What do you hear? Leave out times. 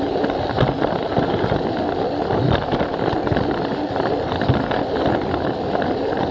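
Plarail toy train running on plastic track, heard from a camera riding on it: a steady rattle with frequent sharp clicks as the plastic wheels pass over the track joints.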